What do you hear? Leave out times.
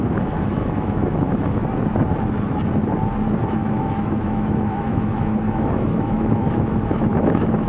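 Wind rushing over the microphone of a bicycle-mounted 360° camera while riding, together with the tyres rolling on pavement. A faint steady hum runs underneath.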